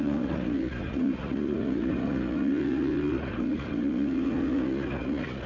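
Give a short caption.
Off-road dirt bike engine running hard, its pitch rising and falling again and again as the throttle is worked.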